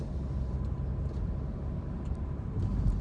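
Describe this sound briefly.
A car pulling away from a stop.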